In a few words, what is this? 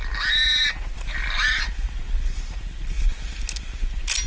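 shotgun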